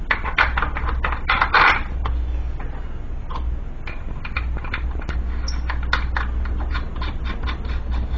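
Small metal clicks and clinks of an arbor nut, washers and a wrench being handled on a bench grinder's shaft as a new grinding wheel is fitted, with a few louder clanks a little under one and a half seconds in.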